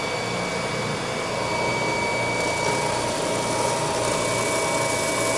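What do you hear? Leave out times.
Benchtop spindle sander's motor running steadily with a constant whine.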